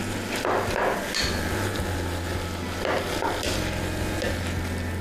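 Wooden spatula stirring vegetables and tofu in a stainless steel pot, knocking sharply against the pot about eight times, over a steady low hum and faint frying.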